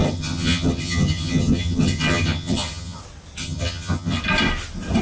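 A small terrier's paws thumping and nails clicking on the wooden boards of a double-rail balance beam and on a hardwood floor: irregular light footfalls with sharper clicks now and then.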